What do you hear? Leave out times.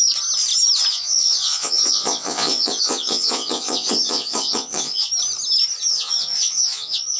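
A flock of chicks peeping without a break: many short, high calls that fall in pitch and overlap, with scattered clicks underneath.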